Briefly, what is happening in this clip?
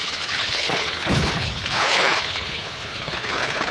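Aerial firework shells bursting.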